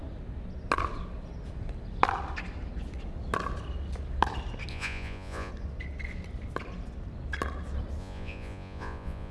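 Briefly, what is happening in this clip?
Pickleball paddles striking a plastic pickleball back and forth in a long rally.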